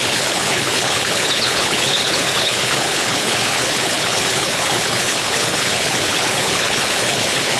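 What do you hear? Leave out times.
Steady rushing of running water, an even, unbroken wash of sound.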